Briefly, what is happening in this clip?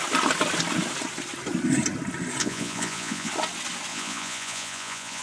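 Water in a Kohler Gleam low-flow toilet: a loud rush of water.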